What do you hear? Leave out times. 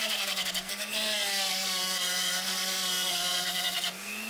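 A corded handheld grinder with an abrasive disc grinds a steel wrench held in a vise. The motor's hum runs with a bright grinding hiss.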